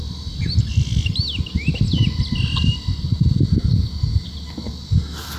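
A few short bird chirps and quick up-and-down calls, mostly in the first half, over an irregular low rumble. A hiss comes in near the end.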